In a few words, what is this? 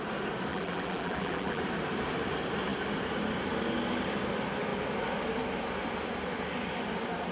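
diesel locomotive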